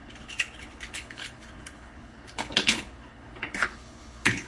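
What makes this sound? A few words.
kitchen tap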